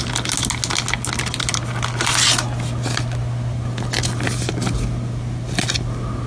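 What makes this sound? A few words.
card packaging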